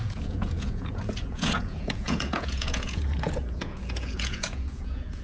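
Scattered sharp metallic clicks and clinks of hand tools being handled, such as sockets in a tool tray, over a steady low rumble.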